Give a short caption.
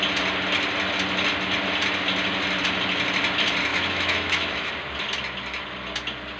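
Electric motor-driven machinery running on the mains supply: a steady hum with a dense, rattling clatter.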